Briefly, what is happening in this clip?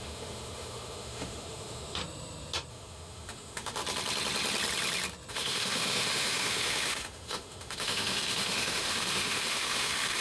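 Wood lathe turning a large Kaizuka juniper log blank while a turning tool cuts into it: a loud, rough cutting noise, broken by short pauses as the tool comes off the wood.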